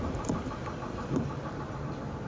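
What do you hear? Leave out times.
Plastic parts of a wiper blade and wiper-arm hook being handled and slid together.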